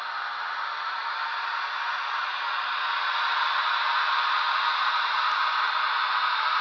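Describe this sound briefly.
HO-scale model of the SBB Ae 6/6 electric locomotive (Märklin 39365 / Trix 25666) running along the layout track: a steady hissing rolling and motor noise that swells louder and fades as it passes.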